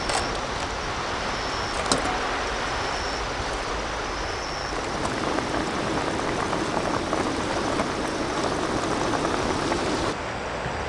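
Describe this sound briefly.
Gas camp stove burning with a steady hiss.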